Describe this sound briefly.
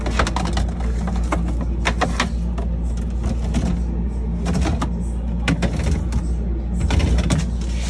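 Plastic refrigerator bins and a crisper drawer being handled and slid out, a string of light clicks and knocks over a steady low hum.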